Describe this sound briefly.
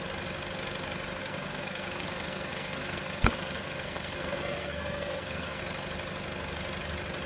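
Engine idling steadily with an even, low drone, like a tractor's diesel.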